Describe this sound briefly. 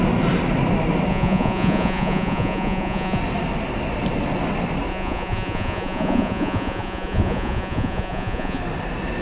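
Tokyu Meguro Line electric commuter train moving along the station platform, with a steady rumble of wheels on rail and running gear.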